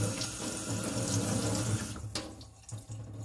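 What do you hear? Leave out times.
A sponge scrubbing a steel kitchen knife blade with cream cleanser in a stainless steel sink, in runs of short quick strokes.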